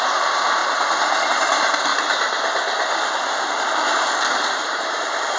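Enclosed autorack railcars of a freight train rolling past: a steady noise of steel wheels on rail, easing off slightly toward the end.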